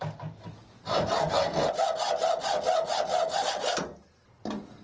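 Hacksaw cutting steel rebar with quick, even back-and-forth strokes, a rasping with a steady ringing tone from the metal. The sawing stops suddenly about four seconds in, and a single knock follows.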